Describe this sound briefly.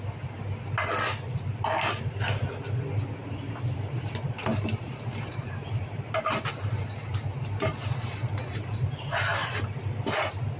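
Metal spatula scraping and knocking against a wok as a stir-fry is served out onto a plate: irregular scrapes and clinks.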